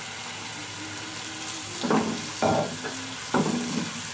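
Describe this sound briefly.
Onions and freshly added ground spices sizzling steadily in hot oil in a frying pan.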